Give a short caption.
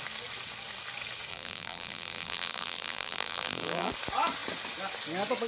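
Small whole fish frying in hot oil in a wok, sizzling steadily, with a metal spatula scraping the pan as the fish are turned.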